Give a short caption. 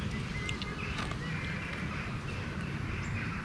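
A kitten chewing and crunching dry kibble from a plastic tub in a run of small irregular clicks. A steady low rumble and a few high chirps sit in the background.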